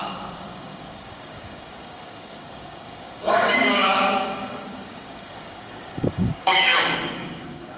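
A man speaking into a microphone and loudspeaker, in short phrases with long pauses between them. A brief low thump comes just before the second phrase.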